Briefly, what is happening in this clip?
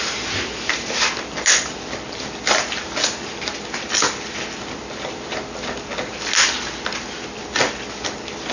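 Cane Corso gnawing a giant knotted chew bone.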